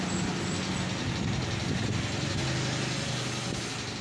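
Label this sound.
motor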